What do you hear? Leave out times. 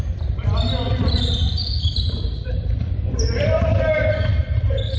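Basketball bouncing on a hardwood gym floor during play, with players and coaches shouting and calling out throughout, echoing in the large gym.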